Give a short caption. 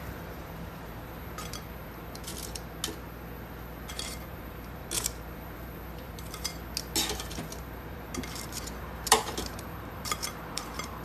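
Dishes and utensils clinking and knocking on and off during kitchen work.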